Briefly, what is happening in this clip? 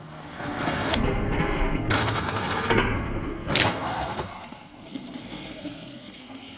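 A rushing, scraping noise with a few sharp clicks.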